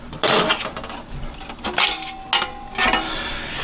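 Sheet-metal power supply casing clinking and clanking as it is pried and handled, with three sharp metallic strikes about half a second, two seconds and two and a half seconds in; the later two leave a brief ringing tone.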